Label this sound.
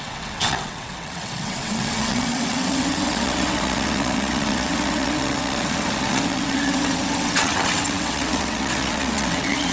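garbage truck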